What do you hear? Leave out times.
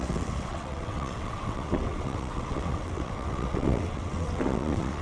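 Freight cars of a mixed freight train rolling past, a steady low rumble with scattered short wheel clacks, and wind on the microphone.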